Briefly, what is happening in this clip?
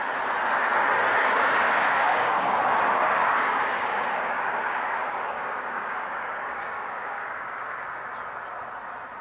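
A vehicle passing on a nearby road.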